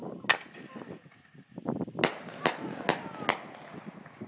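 Aerial fireworks shells bursting: a sharp bang about half a second in, then a quick run of four bangs from about two seconds in, and another just before the end.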